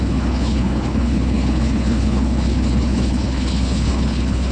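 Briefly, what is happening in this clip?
Sany SY80 excavator's diesel engine running steadily as the machine works, a constant low rumble.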